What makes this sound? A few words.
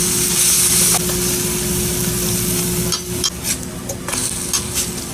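frying food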